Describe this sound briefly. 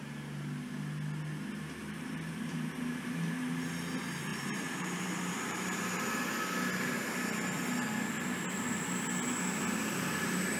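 CrossCountry diesel train running past the platform: engine drone and wheel rumble.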